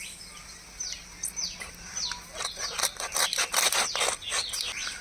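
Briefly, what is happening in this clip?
A scalded duck being cut on a fixed curved boti blade.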